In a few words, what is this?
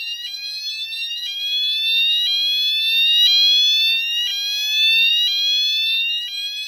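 fire alarm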